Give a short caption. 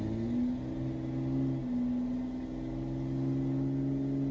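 Ram 2500's 5.9 Cummins turbo diesel heard from inside the cab while driving, pulling through the gears, its pitch holding, rising and stepping between shifts.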